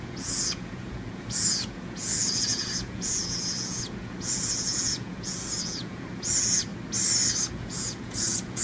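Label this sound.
woodpecker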